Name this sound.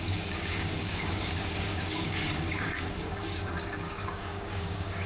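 running water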